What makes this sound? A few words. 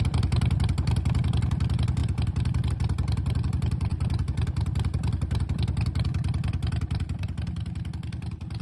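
motorcycle engine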